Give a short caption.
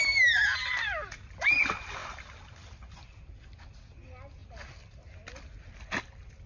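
Children squealing and calling out while wading and splashing through a muddy puddle.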